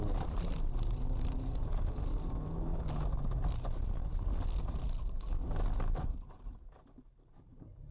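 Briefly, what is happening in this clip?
Suzuki X-90's four-cylinder engine, heard from inside the cabin, revving hard under load, its pitch rising and falling again and again with throttle and gear changes.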